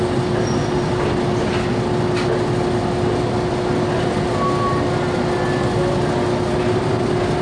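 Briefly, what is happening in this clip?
Inside the cabin of a Toyohashi Railway 780-series tram: a steady hum with one constant tone, and a few faint clicks and knocks.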